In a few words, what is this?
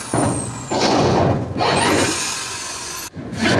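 electric drill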